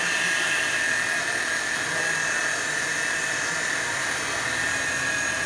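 Electric car polisher with a foam pad, buffing wax into car paint: a steady motor whine that holds at one pitch.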